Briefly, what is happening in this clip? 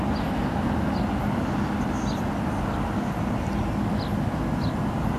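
Steady low rumble of ships' engines across the water.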